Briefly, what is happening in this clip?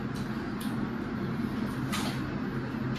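A steady low mechanical hum, with a few short clicks scattered through it.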